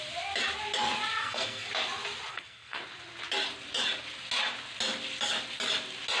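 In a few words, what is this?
wok stir-frying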